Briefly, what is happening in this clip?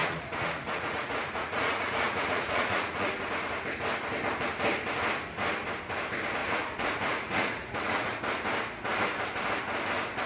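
A string of firecrackers crackling continuously in dense, irregular rapid cracks, over the din of a crowd.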